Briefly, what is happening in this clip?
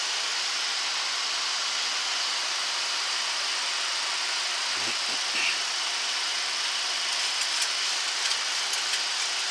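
Steady flight-deck noise of a Boeing 737-800 in descent: an even rush of air over the cockpit.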